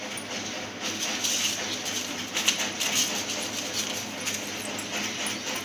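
Paper banknotes rustling and crinkling as hands fold and handle them, an uneven run of soft crackles.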